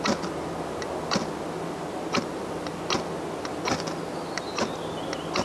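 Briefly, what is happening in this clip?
Ferrocerium fire-starter rod scraped with a metal striker over dry tinder to light a campfire.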